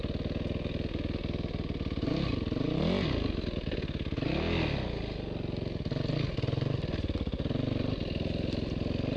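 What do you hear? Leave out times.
Dirt bike engine running under riding, revving up and down repeatedly with some clatter.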